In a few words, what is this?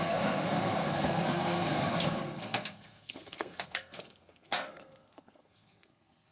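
garlic peeler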